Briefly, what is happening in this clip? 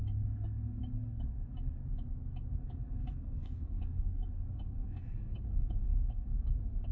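Road and engine rumble heard from inside a moving vehicle's cabin.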